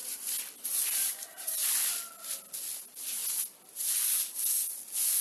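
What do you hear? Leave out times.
Short hand broom swishing and scraping over a wet mud floor in many quick, uneven strokes, spreading a cow-dung and water slurry to plaster the ground. Chickens cluck in the background.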